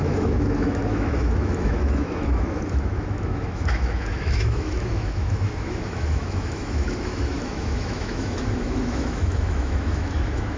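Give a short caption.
Street traffic noise with a steady low rumble throughout.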